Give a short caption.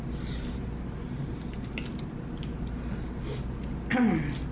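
Eating sounds from shell-on colossal shrimp being pulled apart by hand and chewed: many small sharp clicks and wet mouth smacks.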